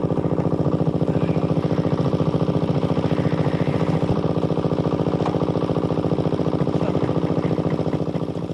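Small generator engine running steadily with a fast, even firing beat, fading away near the end.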